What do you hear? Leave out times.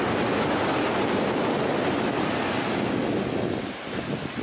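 Surf breaking and washing up a sandy beach, with wind on the microphone.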